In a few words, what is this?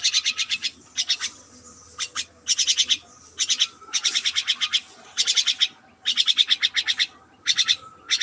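myna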